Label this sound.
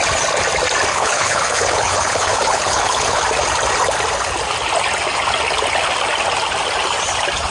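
stream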